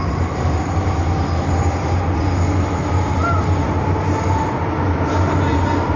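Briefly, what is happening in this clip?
MTR M-Train subway car running, heard from inside the cabin: a steady rumble of wheels and running gear.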